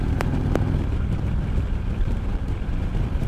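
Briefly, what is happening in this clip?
Harley-Davidson Road King Special's V-twin engine running steadily at highway speed, mixed with heavy wind noise on the microphone. A few brief clicks come through.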